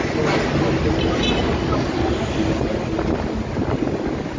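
Hong Kong double-decker tram running along its tracks: a steady rumble with wind buffeting the microphone, and a brief high-pitched tone about one and a half seconds in.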